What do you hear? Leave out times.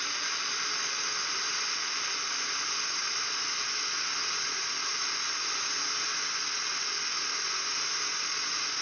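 Steady, unbroken hiss of dental treatment at the chair: an Er,Cr:YSGG water laser (Waterlase) running with its air-water spray, together with suction.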